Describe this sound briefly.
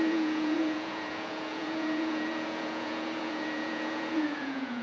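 Canister wet/dry shop vacuum running with a steady motor whine.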